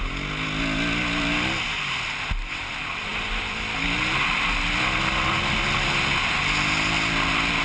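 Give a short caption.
2009 BMW G450X's single-cylinder four-stroke engine under way, its pitch rising and falling over and over as the throttle is opened and rolled off, under a steady rushing noise.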